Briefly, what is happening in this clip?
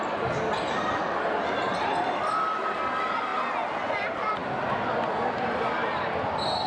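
Basketball game in a crowded gym.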